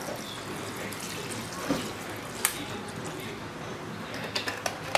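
White rice liquor poured from a plastic bottle onto raw meat in a stainless steel pot: a steady splashing pour, with a few sharp clicks, more of them near the end.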